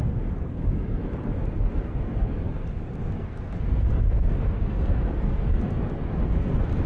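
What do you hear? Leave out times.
Low rumbling of a volcanic vent erupting and fountaining lava.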